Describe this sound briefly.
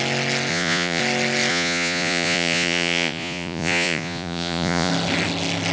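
Racing motorboat engines running hard as the boats speed by: a loud droning note that climbs in pitch as a boat approaches and bends down as it passes.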